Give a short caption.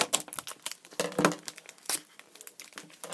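Plastic wrapping and a trading-card packet crinkling and tearing as the packet is cut and pulled free of a magazine cover.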